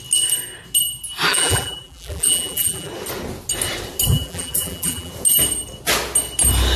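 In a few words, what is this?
footsteps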